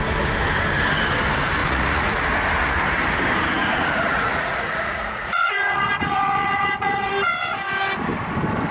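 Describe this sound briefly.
Talgo 350 high-speed electric train rushing past.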